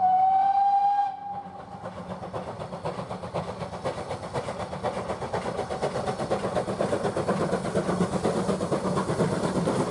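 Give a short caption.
A steam locomotive.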